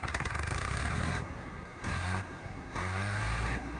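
Swaraj tractor's diesel engine revved three times through its upright exhaust pipe, dropping back toward idle between each rev.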